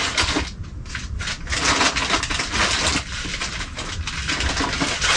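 Rustling and crinkling of items being rummaged through in a cardboard box, coming in irregular bursts.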